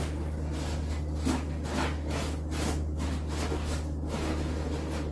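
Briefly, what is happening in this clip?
Packing peanuts rustling and clicking in irregular bursts as they are shaken and poured out of a cardboard box, over a steady low hum.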